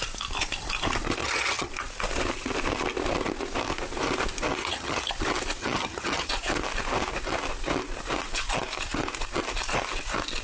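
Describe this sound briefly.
Hard ice being bitten and chewed close to a clip-on microphone: a continuous run of sharp crunches and cracks in quick succession as the ice breaks between the teeth.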